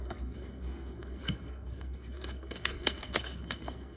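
Trading cards being handled and set down, then a foil booster pack being pulled open: light flicks, clicks and crinkles, busier in the second half, with the sharpest snap near the end.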